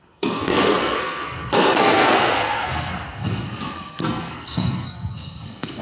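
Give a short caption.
Squash ball being struck by rackets and hitting the court walls and floor.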